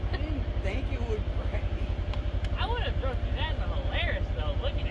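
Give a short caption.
A vehicle engine idling steadily under people talking.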